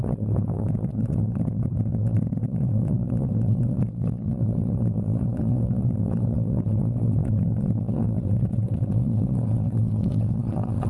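Gravel bike's knobby tyres rolling over a dirt path: a steady low rumble with faint scattered rattles, picked up by a camera mounted on the bike.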